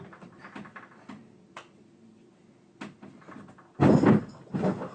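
Heavy thud of a child landing on a bed mattress after jumping down from a top bunk, about three and a half seconds in, followed by a smaller bump a moment later. A few light knocks come before it.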